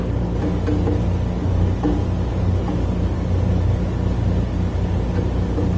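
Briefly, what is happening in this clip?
A few light clicks and taps of a screwdriver and hands working panel-mount switches into an enclosure door.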